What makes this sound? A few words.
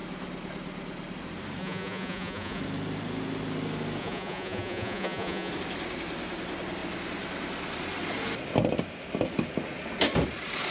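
car engine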